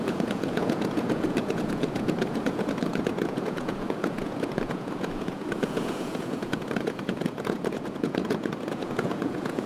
Akti Miaouli, Chania, Greece - flaping in the wind
cloth screen flapping in the strong wind (sony d50)